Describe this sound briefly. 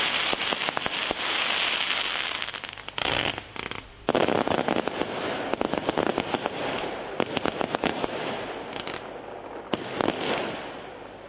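Fireworks display: aerial shells bursting in a dense, continuous rattle of quick pops and bangs.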